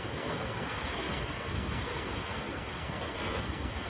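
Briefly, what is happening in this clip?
Freight train of tank cars and covered hoppers rolling past: a steady rumble and clatter of wheels on rail joints.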